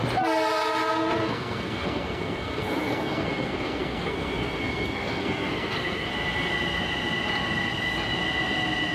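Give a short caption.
Metro-North electric commuter train passing close by: wheels clatter rhythmically over rail joints.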